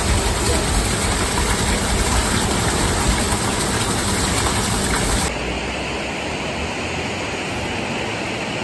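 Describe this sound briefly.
Water pouring from a spout onto a small wooden water wheel and splashing into the channel below, loud and steady with low rumbling.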